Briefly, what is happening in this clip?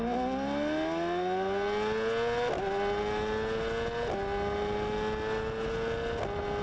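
ECU-tuned 2016 BMW S1000RR inline-four at full throttle, revs climbing through four quick upshifts, each a sudden drop in pitch.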